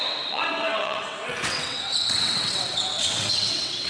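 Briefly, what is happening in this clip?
Basketball game sounds in a gym: players' voices calling out over a basketball bouncing on the hardwood floor, with short sharp knocks through it.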